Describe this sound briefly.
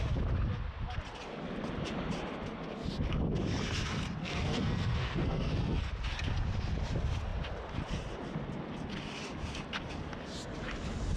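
Wind buffeting the microphone in uneven gusts, with a metal sand scoop digging and crunching into beach sand and a few sharp scrapes.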